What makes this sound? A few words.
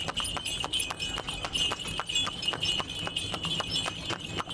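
horse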